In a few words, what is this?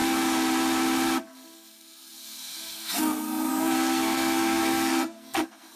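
steam whistle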